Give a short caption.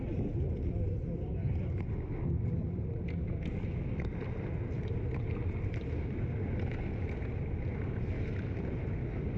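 Ice hockey play heard from behind the net: a steady low rumble under scattered sharp clicks and clacks of sticks, skates and puck on the ice.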